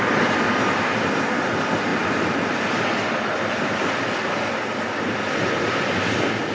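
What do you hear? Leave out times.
Boeing 777's twin GE90 turbofan engines running at low thrust as the jet taxis slowly past close by.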